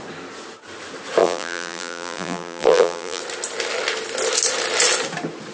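Wet laundry being pushed by hand into the stainless drum of a front-loading washing machine: rustling and handling noises, with a light knock about one and a half seconds in and a sharper, louder knock near three seconds.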